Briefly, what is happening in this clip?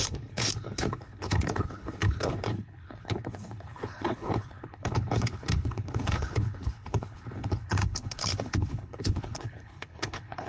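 Socket ratchet clicking and clinking as it works the bolts holding the gas pedal loose: a run of irregular sharp clicks.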